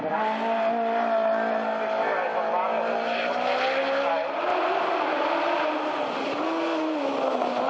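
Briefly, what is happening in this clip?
Racing car engines at full throttle, one car after another. The pitch climbs through each gear and drops on lifts and downshifts into the bends.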